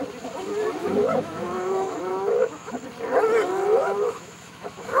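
Hyenas and lions calling during a clash: a run of wavering, moaning calls broken by short yelps that rise sharply in pitch. There is a brief lull a little before the end.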